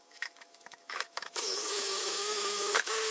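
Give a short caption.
Cordless drill spinning a wire cup brush against a small metal engine part.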